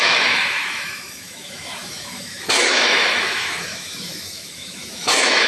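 Three sharp bursts of sound about two and a half seconds apart, each starting suddenly and fading away over a second or two.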